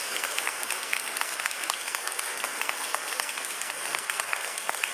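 Audience applauding: dense, steady clapping from many hands that slowly fades.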